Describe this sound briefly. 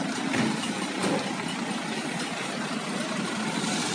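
Engines of parked buses and ambulances idling steadily.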